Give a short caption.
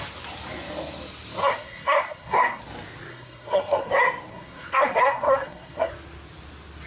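A dog barking in short calls.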